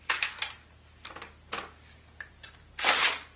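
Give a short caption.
Sword blade drawn from its leather-covered scabbard.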